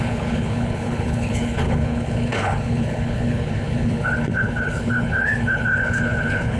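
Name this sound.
whistling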